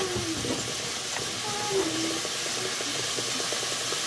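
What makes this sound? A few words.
frying pan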